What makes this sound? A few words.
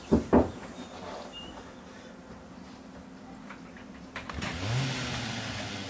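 motor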